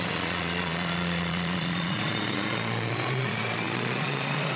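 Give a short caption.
Subaru WRX STI rally car's turbocharged flat-four engine running under load on a chassis dyno, its note moving up and down in steps, with a high whine that rises and falls.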